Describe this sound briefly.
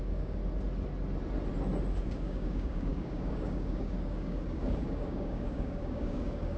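Cabin noise of a Scania Citywide articulated city bus: a steady low engine and drivetrain drone, with a thin whine that slowly drifts up and down in pitch.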